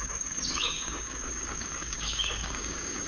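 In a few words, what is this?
bird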